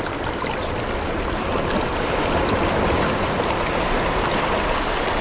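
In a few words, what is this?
ocean waves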